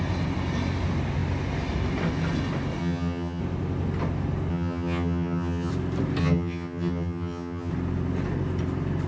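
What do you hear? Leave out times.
JCB backhoe loader's diesel engine running steadily under load as the excavator arm digs.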